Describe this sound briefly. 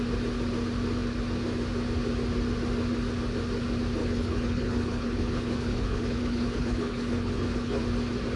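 A big room fan running steadily: a constant hum holding one steady pitch over a low rumble.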